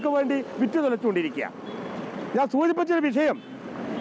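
A man speaking Malayalam, with road traffic noise filling a pause just before the middle.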